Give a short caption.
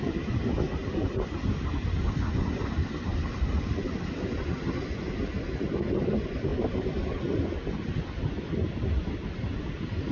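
Ocean surf breaking and washing up a sandy beach, a steady low rumble with small rises and falls.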